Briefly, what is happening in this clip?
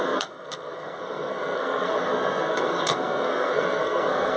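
Small inverter stick welder striking short arcs to tack-weld steel handle supports onto a steel plate.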